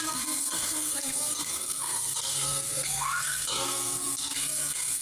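Chopped red onions sizzling in hot oil in a stainless steel pot, with a spoon stirring them and scraping the pot.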